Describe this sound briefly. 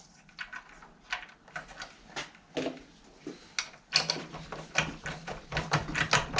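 Rapid metallic ratcheting clicks from work at a bicycle's rear hub and axle.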